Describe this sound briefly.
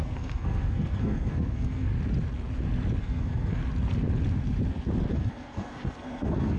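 Wind buffeting the microphone of a mountain biker's helmet or chest camera while riding, heard as a heavy, uneven low rumble.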